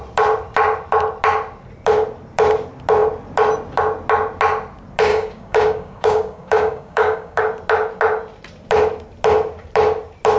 Savaii; Samoa, tapa making, recorded by VJ Rhaps